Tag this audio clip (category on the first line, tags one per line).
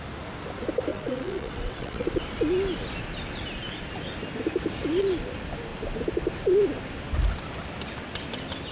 Sound effects > Animals
Outdoor
Shotgun-mic
June
Albi
Early-morning
France
2025
Sunday
City
MKE600
Morning
81000
Occitanie
Hypercardioid
Tarn